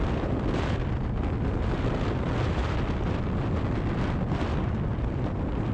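Wind buffeting the camera's microphone: a loud, steady, fluttering rumble that covers everything else.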